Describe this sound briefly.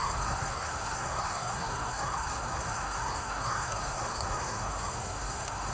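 A John Deere 5403 tractor's three-cylinder diesel engine running at a steady low drone while it pulls a hay side rake, with insects chirping in a steady repeating rhythm over it.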